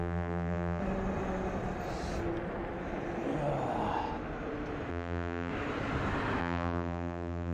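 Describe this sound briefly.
Riding an electric fat bike along a road: wind on the microphone and a steady hum from the bike that slowly drops in pitch as it slows.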